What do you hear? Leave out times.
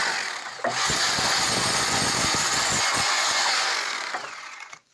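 Rotary hammer drill with a flat chisel bit, hammering a wiring channel out of plaster and brick.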